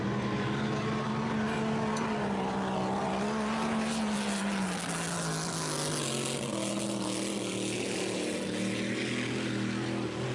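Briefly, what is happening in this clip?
Grand Prix hydroplane's supercharged Chevrolet V8 running hard at speed with a loud, steady engine note.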